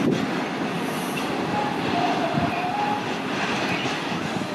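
Container freight train rolling slowly past, its wagon wheels rumbling steadily on the rails. There is a sharp knock about a quarter of a second in and a faint wheel squeal in the middle.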